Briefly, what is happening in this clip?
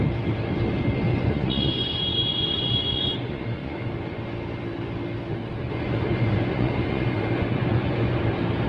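A vehicle's engine runs steadily at road speed, with wind and road noise.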